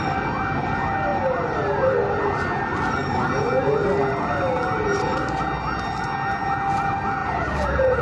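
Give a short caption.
Siren wailing.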